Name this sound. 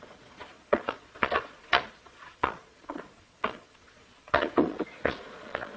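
footsteps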